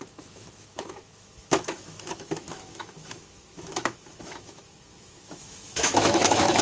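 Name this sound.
sewing machine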